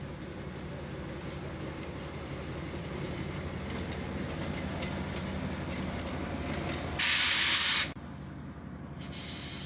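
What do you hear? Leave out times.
Lxd2 narrow-gauge diesel locomotive running and pulling away along the track, its engine note steady.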